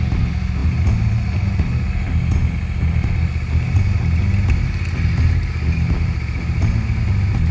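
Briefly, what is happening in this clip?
ATV engine running at varying throttle as the quad is driven through deep mud, a low, uneven rumble.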